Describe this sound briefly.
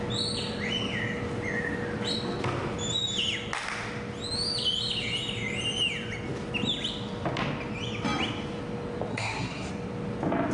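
Birds chirping and whistling: many short, quick calls, a lot of them gliding down in pitch, over a steady hum.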